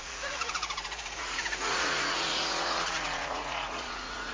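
Rally car engine at high revs passing at speed: a fast rattling pulse first, then the engine note swells about two seconds in, its pitch rising and dipping before it fades near the end.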